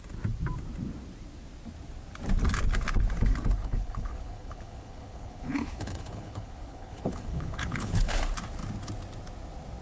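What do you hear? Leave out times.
Clicks, rattles and knocks of things being handled inside a stopped car's cabin, with a low thump or two.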